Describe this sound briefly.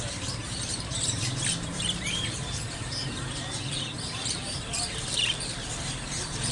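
Caged budgerigars chirping: many short, high chirps scattered throughout, over a steady low hum and background murmur.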